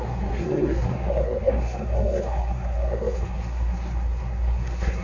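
JR West 207 series electric train's traction motors whining in several tones that fall together in pitch as the train brakes along the station platform, over a steady low rumble. The whine dies away about three seconds in, leaving only the rumble.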